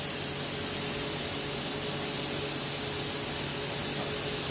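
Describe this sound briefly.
Mecof Airone 165 CNC gantry milling machine running as its swivel head repositions: a steady, strong hiss with a low, even hum underneath.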